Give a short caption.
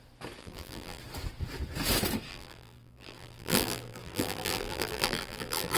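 Stainless steel spoons and forks clinking and rattling against each other as a handful is pulled out of a small cardboard box, among irregular knocks and the rustle of cardboard being handled.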